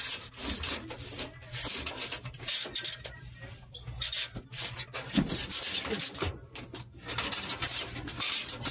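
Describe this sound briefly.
Irregular scraping and rubbing as a long defrost heater element is worked out from behind a commercial freezer's evaporator, dragging against sheet metal and foil. A steady low hum runs underneath.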